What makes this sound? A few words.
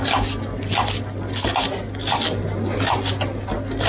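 knife chopping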